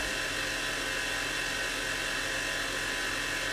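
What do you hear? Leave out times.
Electric mixer motor running steadily at speed, beating the cheesecake filling or cream.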